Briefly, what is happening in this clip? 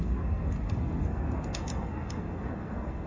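Wood fire crackling with scattered sharp pops over a deep, rumbling rain ambience that slowly fades.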